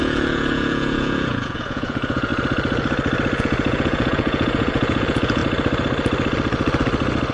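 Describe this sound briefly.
KTM 350 EXC-F single-cylinder four-stroke dirt bike engine running on light throttle.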